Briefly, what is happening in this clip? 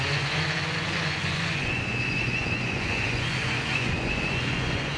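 Motor and propeller of a radio-controlled model aircraft heard from its onboard camera: a steady buzzing drone with a high whine, its pitch rising and falling with the throttle.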